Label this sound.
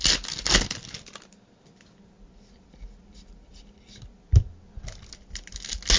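trading cards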